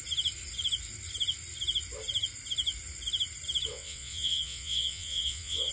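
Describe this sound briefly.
Night insects chirping: a high chirp repeated at an even, steady rhythm over a continuous high-pitched insect trill.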